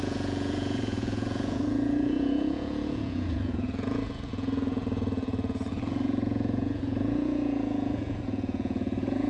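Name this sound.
motorcycle engine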